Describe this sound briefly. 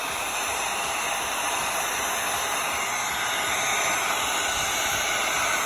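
Heat gun running steadily, its fan blowing a rush of hot air over freshly poured epoxy resin to pop the surface bubbles.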